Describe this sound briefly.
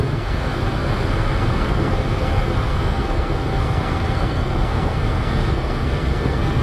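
Cessna 172RG Cutlass's four-cylinder Lycoming O-360 engine and propeller running, with wind noise, heard from inside the cockpit through the landing flare and rollout.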